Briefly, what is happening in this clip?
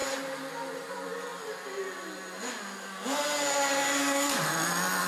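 Kyosho Fazer FXX radio-controlled car's small engine and exhaust revving in a concrete parking garage.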